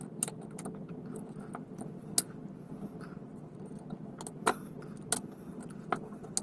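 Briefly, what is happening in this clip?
Scattered small clicks and taps of tools and parts being handled at a circuit board during soldering, over a faint steady hum.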